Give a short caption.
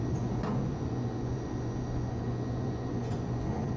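Otis elevator car riding with a steady low hum.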